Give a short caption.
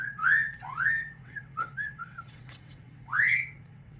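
Pet parrot whistling and calling: a run of short whistled notes and chirps.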